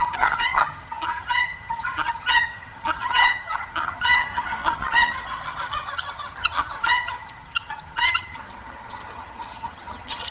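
Free-ranging poultry flock of guinea fowl and chickens calling, with loud, harsh, honking calls repeated about once a second that die down about eight seconds in.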